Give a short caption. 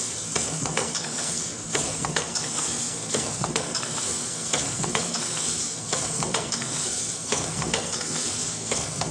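Aluminium foil container press running, its die stamping trays out of a foil sheet: a steady hiss with frequent clicks and knocks over a low hum.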